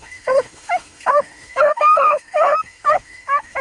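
Beagles barking and yipping in a quick run of short, high barks, about two or three a second, some a little longer and drawn out.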